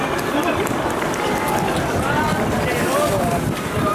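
Stadium crowd noise: many indistinct voices talking and calling out at once, with a few raised calls.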